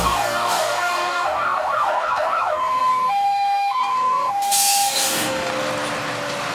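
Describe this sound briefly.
Fire engine siren sounding a fast rising-and-falling yelp.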